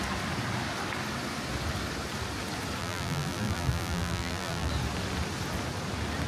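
Steady rain falling, an even hiss, with a faint low rumble underneath.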